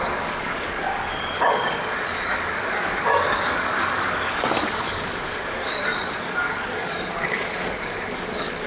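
A dog barking three times, about a second and a half apart, over a steady background hum.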